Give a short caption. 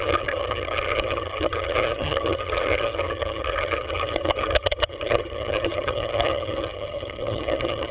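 Mountain bike descending a rough dirt singletrack, heard from a handlebar-mounted camera: a steady rumble of wind and tyres on the trail, with frequent clatter and knocks from the bike and its mount over bumps.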